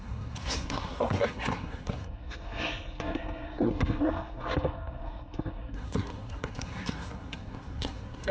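Tennis racket striking the ball on a serve about a second in, then a louder sharp thud about three and a half seconds in, followed by fainter ball taps.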